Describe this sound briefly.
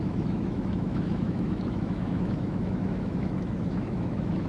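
Steady low drone of ship engines heard from across the water, with a few faint high chirps now and then.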